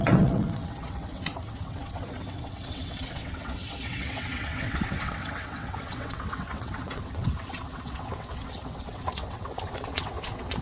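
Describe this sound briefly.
Eggs frying in silicone egg rings on a hot Blackstone flat-top griddle greased with bacon fat.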